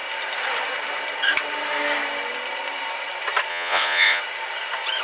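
Upholstery fabric rustling and rubbing as it is pulled and smoothed over a chair frame, over a steady hum, with a few sharp clicks, the loudest about three and a half seconds in.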